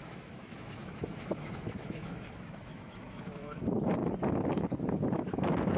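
Car on the move heard from inside the cabin: a steady rumble of engine and road. About three and a half seconds in it turns abruptly louder and heavier.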